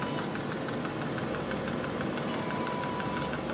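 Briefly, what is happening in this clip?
Manual vertical milling machine running.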